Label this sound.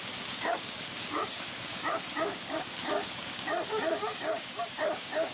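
dog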